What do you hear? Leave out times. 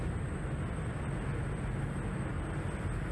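Steady rush of wind buffeting the microphone over the drone of a high-speed tour boat running fast across open water.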